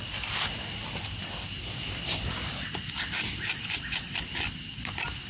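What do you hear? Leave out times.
Rubber-tapping knife shaving a thin strip of bark along the tapping cut of a rubber tree.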